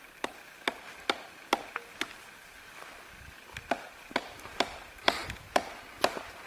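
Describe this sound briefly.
Wood being chopped with a blade.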